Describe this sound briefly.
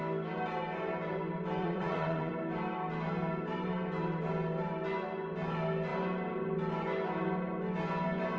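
Several church bells of the Martinskirche ringing together, their strikes overlapping in an irregular pattern, with a steady low hum from the long decay of the bells.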